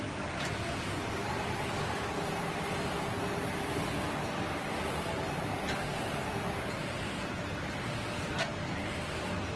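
Steady mechanical running noise from an automatic paper unloader moving a cut stack of paper onto a pallet, with a faint hum and a few light clicks.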